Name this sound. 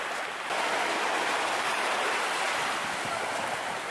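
ocean waves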